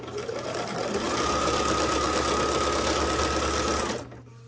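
Electric Bernina sewing machine stitching lace onto fabric: the motor speeds up over about a second, runs at a fast, even stitching rate with a steady whine, then stops a little after four seconds in.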